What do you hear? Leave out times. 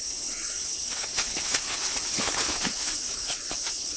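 Steady high-pitched insect chorus, like crickets.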